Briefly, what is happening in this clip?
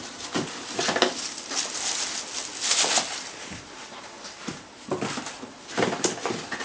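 Plastic bags crinkling and rustling in irregular bursts as plastic-wrapped fireworks are lifted out of a cardboard box and handled, with a few light knocks.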